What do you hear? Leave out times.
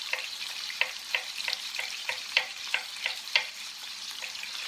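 Panga fish fillets sizzling in hot oil in a frying pan.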